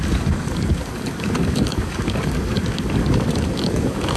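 Dog sled running over a packed snow trail behind a husky team: a steady, rough scraping and crackling of the runners on the snow.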